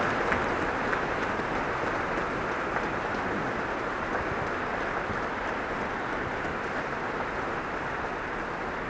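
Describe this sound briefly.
Audience applauding.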